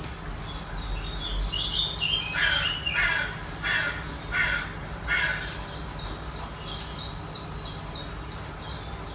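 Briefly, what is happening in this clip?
Birds calling: runs of short, quickly repeated chirps and calls.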